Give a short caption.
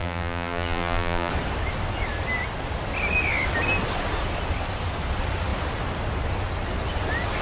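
Outdoor shoreline ambience: steady wind rumbling on the microphone, with many short bird chirps scattered throughout.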